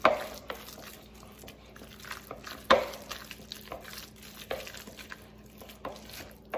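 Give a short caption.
Wooden spoon stirring and scraping thick chicken salad around a glass mixing bowl.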